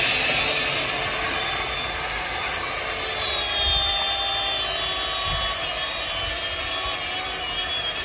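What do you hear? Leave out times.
Motor scooter's small motor whining, its pitch gliding up and down as it speeds up and slows, with wheels rumbling on rough asphalt.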